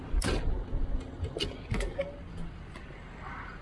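A handful of sharp, irregular knocks and rattles inside a moving bus, over the low steady rumble of the bus on the road. The knocks come from the loosely perched camera jolting as the bus rides, and stop after about three seconds.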